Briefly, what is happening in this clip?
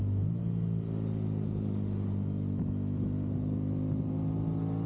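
Aprilia RS660 parallel-twin engine breathing through a Mivv Delta Race aftermarket exhaust, heard from on the bike while riding at moderate, fairly steady revs.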